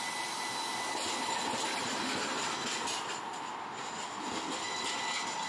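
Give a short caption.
A low-floor electric streetcar running past on its rails, with scattered clicks from the wheels and a steady high tone over the rolling noise.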